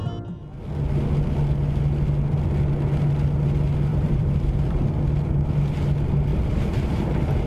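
Steady in-vehicle driving noise on a wet motorway: a constant low engine hum under a haze of tyre and rain noise, starting about half a second in.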